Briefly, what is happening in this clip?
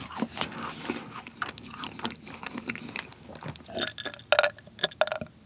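Close-miked biting and chewing of a cream-filled macaron with a sprinkle-topped shell: irregular crunches and many small crackles with wet mouth sounds.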